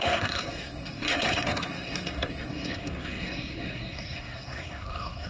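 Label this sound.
clicks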